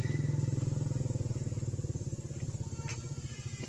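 Small motorbike engine running with a fast, even low throb, fading in the last second or so.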